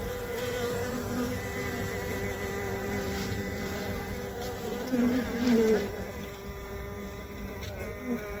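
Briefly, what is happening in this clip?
Many honeybees buzzing on the comb.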